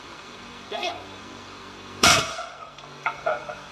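A loaded barbell with cast-iron plates set down hard on a concrete floor about two seconds in: one loud metallic clang that rings briefly, followed by two smaller clinks as the plates settle. A short grunt or breath comes about a second in.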